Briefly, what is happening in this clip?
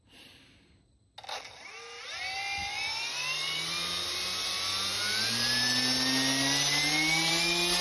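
T-Motor F1507 2800kv brushless motor spinning a 7x4 carbon folding prop on a thrust-test stand.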